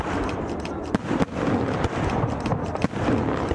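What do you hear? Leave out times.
Fireworks display of aerial shells bursting one after another: a dense, irregular run of bangs over a continuous din.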